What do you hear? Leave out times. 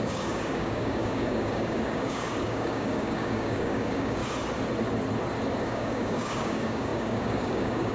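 Liquid running into a steel drum through an automatic drum filler's lance: a steady rushing noise.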